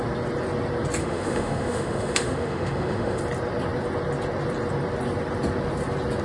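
Air purifier fan running steadily, a whooshing hum with a constant mid-pitched tone. A couple of faint ticks come about one and two seconds in.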